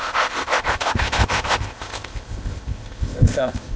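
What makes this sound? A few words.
pruning saw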